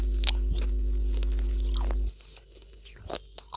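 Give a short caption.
Close-miked biting and crunching of a hard, chalky white slab, with sharp crunches over chewing.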